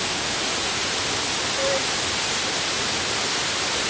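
Waterfall running fast after recent heavy rain: a steady, even rush of water pouring over rock into a pool. A single short note sounds briefly about two seconds in.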